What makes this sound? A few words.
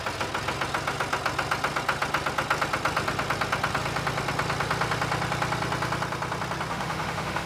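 tractor engine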